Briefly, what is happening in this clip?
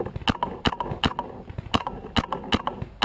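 Paintball marker firing: sharp shots, sometimes single and sometimes in quick strings.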